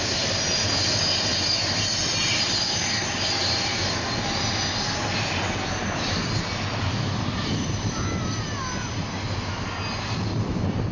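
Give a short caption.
Freight train of boxcars passing at speed: steady wheel-and-rail noise with thin high squealing tones from the wheels.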